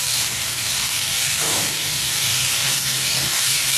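Ground beef frying with garlic and onion in oil in a nonstick pan, sizzling steadily.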